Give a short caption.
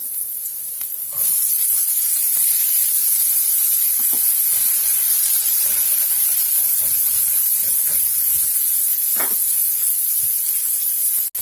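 Fish frying in hot oil in a wok: a steady sizzle while the pieces are turned with tongs.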